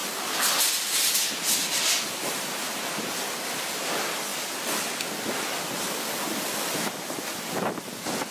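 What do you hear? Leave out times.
Typhoon-force wind and driving rain blowing without a break, with stronger gusts surging up every so often.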